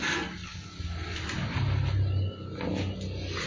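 Soft rustling of dry cocopeat poured from a plastic bucket, with a low rumble for a second or so in the middle.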